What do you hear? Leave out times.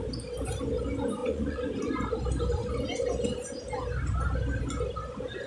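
Outdoor street ambience on a wet, busy pedestrian street: scattered faint voices of passers-by over a steady hum.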